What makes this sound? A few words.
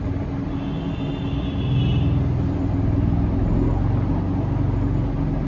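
rumble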